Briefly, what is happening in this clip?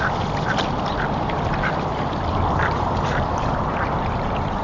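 Ducks quacking.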